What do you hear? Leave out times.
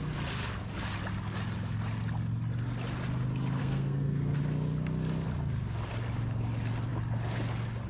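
Splashing through knee-deep flood water, with wind on the microphone.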